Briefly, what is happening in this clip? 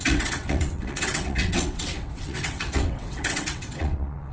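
Hand ratchet clicking rapidly and steadily as bolts are tightened on a metal string-trimmer rack, with a few louder knocks of metal against the rack.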